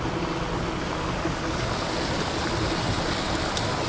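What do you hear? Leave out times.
Steady churning and splashing of pond water from an aerator, with a low motor hum underneath.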